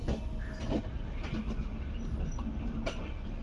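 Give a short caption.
Indian Railways passenger train running, heard from the moving coach: a steady rumble of wheels on the rails with frequent clicks and knocks over rail joints and points.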